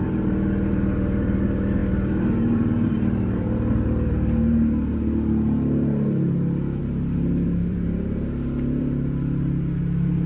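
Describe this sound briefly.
Honda Civic Si's turbocharged 1.5-litre four-cylinder engine idling, very loud.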